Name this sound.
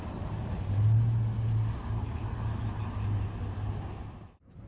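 vehicle engine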